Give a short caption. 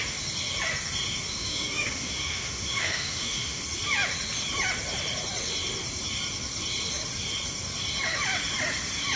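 Tropical forest ambience.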